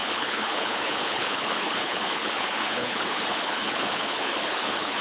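Underground waterfall in a cave: water pouring and rushing loudly and steadily.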